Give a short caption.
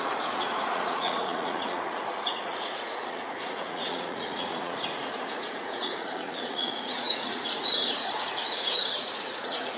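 Distant jet noise from a Boeing KC-767 tanker on approach.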